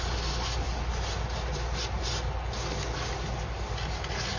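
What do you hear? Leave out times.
Soft paper rustling and sliding as the pages and tucked journal cards of a handmade junk journal are handled and turned.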